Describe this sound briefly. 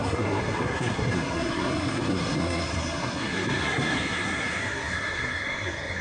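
Articulated tram passing close by: a loud rumble of wheels on the rails that slowly fades.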